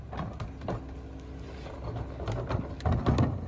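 Diesel engine of a Mack MR garbage truck idling with a steady low rumble while a plastic wheeled trash cart is tipped into the Leach rear-loader hopper by hand. Trash tumbling in and the cart knocking against the hopper edge make a series of knocks and clatter, loudest about three seconds in.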